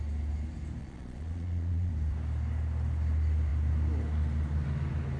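A motor vehicle engine idling: a steady low hum that grows louder about one and a half seconds in.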